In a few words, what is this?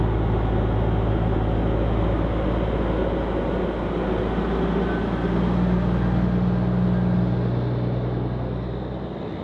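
truck engine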